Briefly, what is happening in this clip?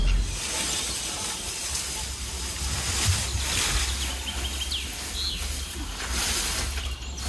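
Farmyard ambience: domestic fowl calling, with small birds chirping over a low rumble.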